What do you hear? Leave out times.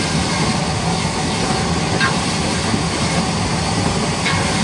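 Large sawmill band saw running steadily and cutting lengthwise through a wooden plank: a continuous dense hiss of blade and machine, with a few short clicks and knocks scattered through it.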